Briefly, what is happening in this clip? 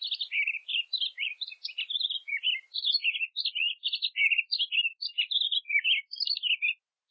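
Pine grosbeak singing.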